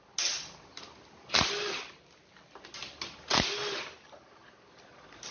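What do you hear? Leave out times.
Cordless drill-driver with a socket unscrewing the bolts of a scooter's CVT transmission cover: four short bursts of the motor spinning, each stopping as the motor winds down, with a few light clicks of the tool and socket between the third and fourth.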